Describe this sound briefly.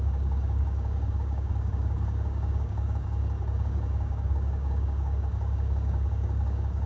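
Steady low engine drone heard from inside a small aircraft's cockpit, unchanging throughout, with a thin steady whine over it.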